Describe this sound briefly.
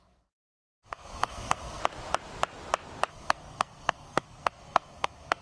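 Wooden mallet striking a steel carving chisel, cutting into the trunk of a standing tree.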